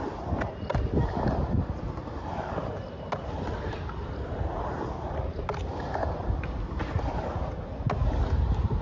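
Skateboard wheels rolling across a wet concrete bowl, a steady rumble that swells and fades as the board carves up and down the walls. Sharp clacks cut through it every two to three seconds.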